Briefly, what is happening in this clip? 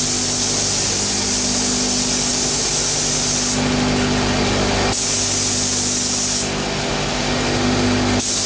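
Compressed-air spray gun with a gravity-feed cup spraying a coating onto a car's rocker panel: a steady hiss of air that changes in tone several times as the spraying goes on.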